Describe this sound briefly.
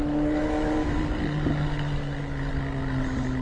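Motorcycle engine being ridden hard, its pitch climbing and dropping again and again as it accelerates, changes gear and slows.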